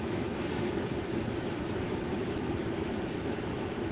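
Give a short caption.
Steady road noise inside a moving car's cabin, an even rumble with no breaks.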